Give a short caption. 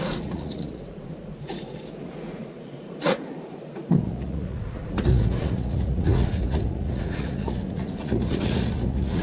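Spoonfuls of coarse salt tipped onto clamworms in a stainless mesh strainer, several short sharp clicks.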